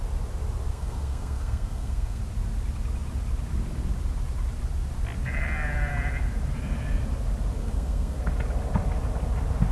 sheep, wild geese, ducks, barking dogs and other busy animals
the city, the country & me: march 5, 2013
5 March, 19:14